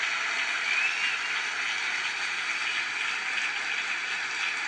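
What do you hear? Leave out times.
Audience applauding.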